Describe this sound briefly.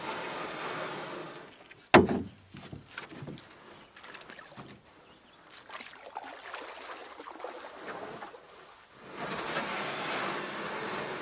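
Kayak paddling on a slow river.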